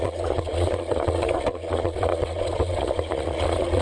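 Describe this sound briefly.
Mountain bike jolting and rattling over a rough dirt trail, picked up through a GoPro taped to the handlebar: a steady loud noise with frequent small knocks.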